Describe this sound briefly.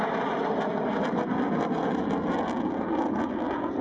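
Saab J35J Draken's Volvo RM6C afterburning turbojet heard in a display pass.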